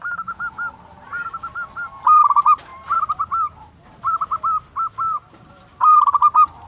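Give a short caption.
Local Indonesian zebra dove (perkutut) singing.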